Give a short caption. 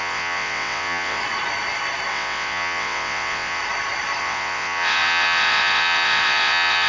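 Model diesel locomotive sound decoder playing a running prime mover.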